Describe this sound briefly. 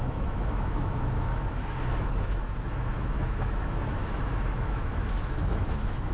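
Steady low rumble of a car driving at road speed, tyre and engine noise heard from inside the cabin.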